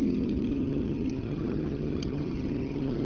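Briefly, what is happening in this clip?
Dirt bike engine running under way, its pitch rising and falling repeatedly as the throttle opens and closes and the gears change, heard close from a helmet-mounted camera.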